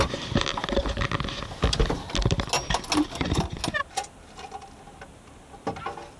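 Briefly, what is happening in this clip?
Quick footsteps and clattering knocks on a wooden dock, with the camera being handled.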